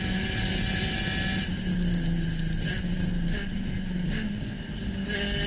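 Spec Racer Ford Gen3 race car engine at racing speed. It eases off for about three and a half seconds with three short blips, then accelerates again with pitch rising from about five seconds in.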